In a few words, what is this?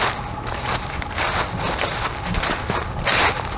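footsteps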